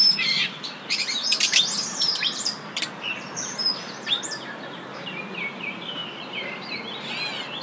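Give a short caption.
Several songbirds singing in a busy chorus of quick high chirps and warbled phrases, with notes overlapping almost without pause.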